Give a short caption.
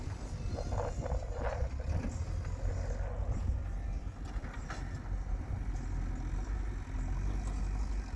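Diesel engines of a JCB backhoe loader and a Sonalika tractor running steadily while the loader works, loading soil into the tractor's trolley.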